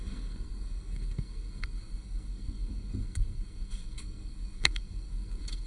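Steady low rumble of an Embraer E190's cockpit, with a few light clicks and one sharper click about five seconds in.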